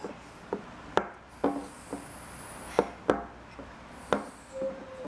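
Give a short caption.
Rice husk lunchbox knocking and clicking on a wooden tabletop as it is handled and its hand-shaped clip latches are worked: an irregular string of sharp knocks.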